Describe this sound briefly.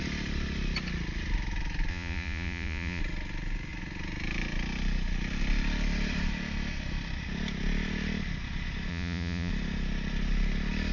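Dirt bike engine running and revving up and down as it is ridden along a wooded single-track trail, with a few sharp knocks from the bike and rider over bumps.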